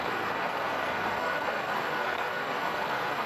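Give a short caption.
RC model A-10 in flight, heard through its onboard camera: a steady motor whine over a constant rush of air.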